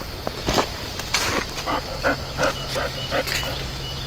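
A run of short animal calls, about three a second for a couple of seconds, faint over quiet outdoor ambience.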